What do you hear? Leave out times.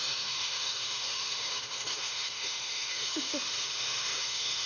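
Wind-up toy chicken's clockwork motor whirring steadily as the treat-dispensing toy walks on a wooden floor, starting as it is set down.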